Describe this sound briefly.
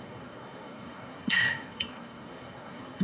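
Glass sweet chili sauce bottle and small ceramic dipping dish.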